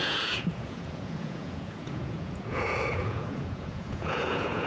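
A man's breathy exhalations, then a long breathy yawn near the end.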